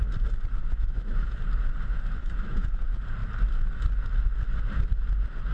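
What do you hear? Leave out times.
Downhill mountain bike running fast over a rocky dirt trail, heard from a helmet-mounted camera. Wind rushes on the microphone over the rumble of the tyres, with frequent knocks and rattles as the bike hits stones and roots.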